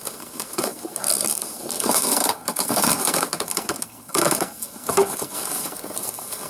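Footsteps crunching and scraping over rubble and loose wooden boards on a collapsing floor, in irregular clicks and crackles, with a sharp knock a little after four and a half seconds in.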